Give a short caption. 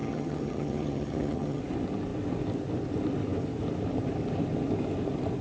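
Model railway train rolling along the track, a steady rumble of wheels on rail and motor hum heard from a wagon in the train.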